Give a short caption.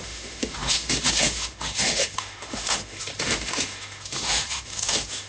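Rim of a small stainless steel bowl scraping the scales off a whole hilsa fish: quick rasping clicks, stroke after stroke, with a few short pauses.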